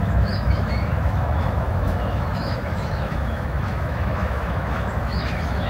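A few short, high bird chirps over a steady low outdoor rumble.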